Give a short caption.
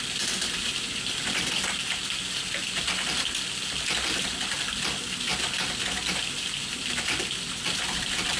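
Thunderstorm rain falling steadily, with drops tapping irregularly and sharply on a hard surface close by.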